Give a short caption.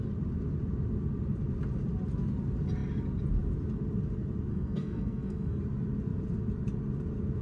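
Steady low rumble inside the cabin of an Airbus A350-941 rolling on the ground after landing, with a few faint clicks.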